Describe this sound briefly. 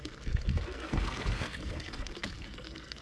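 Water pouring and trickling, with irregular low thumps underneath.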